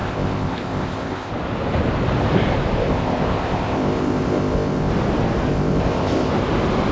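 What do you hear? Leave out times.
Ocean surf washing against a rocky shore, mixed with wind buffeting the microphone.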